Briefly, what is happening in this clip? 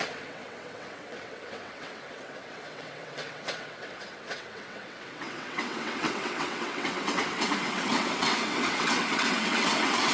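Passenger trains running on jointed track: a quieter approach.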